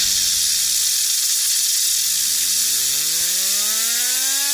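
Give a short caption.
Compressed-air nozzle hissing against a three-armed fidget spinner, whose whine climbs steadily in pitch as the air drives it faster.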